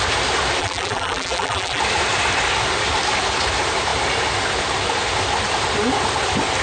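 Chicken frying in a pan with butter, a steady sizzle.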